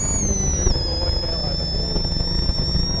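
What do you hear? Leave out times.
Inside the cabin of a turbocharged Ford Sierra RS Cosworth rally car at speed.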